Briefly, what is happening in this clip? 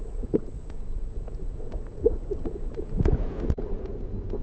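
Muffled water sloshing and lapping against a waterproof camera held at the water's surface, a steady low rumble with scattered knocks and clicks.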